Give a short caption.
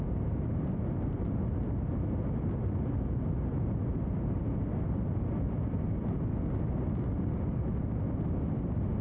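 Steady running noise inside the passenger cabin of an N700 series Shinkansen travelling at speed: a dense, loud low rumble with a fainter hiss above it, unchanging throughout.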